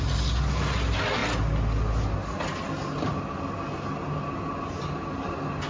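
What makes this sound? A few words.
scraping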